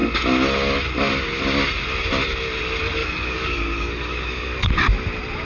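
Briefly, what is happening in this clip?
Dirt bike engine running at speed, its pitch rising and falling with the throttle, heard from on the bike.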